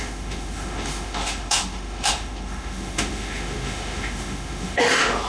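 Light switches clicking as the room lights are switched back on: a few sharp clicks, the two strongest about half a second apart near the middle. Near the end comes one short, loud burst of noise.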